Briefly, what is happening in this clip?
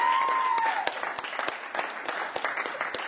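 Audience applauding.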